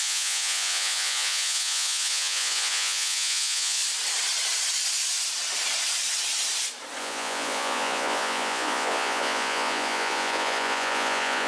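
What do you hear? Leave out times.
JNR Class C61 steam locomotive venting steam.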